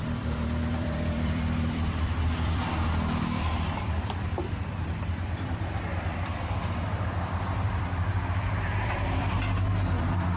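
Street traffic: a motor vehicle engine running steadily close by, with the traffic growing louder near the end.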